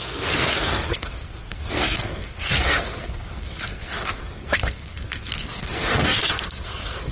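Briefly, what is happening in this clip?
Footsteps and rustling in dry leaves and twigs on the forest floor.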